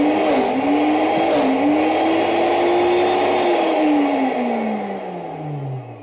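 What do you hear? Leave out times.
1500-watt high-speed blender motor starting up and running loud on a thick frozen banana and blueberry mix with no water.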